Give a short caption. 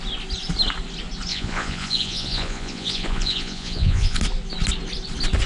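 Small birds chirping again and again.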